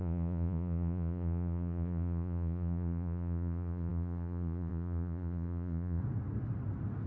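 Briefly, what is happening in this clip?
Low rumble of a Boeing 777 jetliner receding after flying over, fading slowly as its higher hiss dies away and the deep roar lingers.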